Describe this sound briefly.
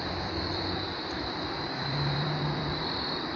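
Woodland ambience: insects droning steadily at a high pitch over a background hiss, with a faint low engine hum from far off that comes and goes.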